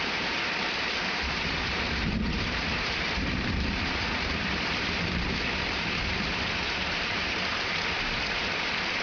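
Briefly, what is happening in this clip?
Heavy rain pouring steadily.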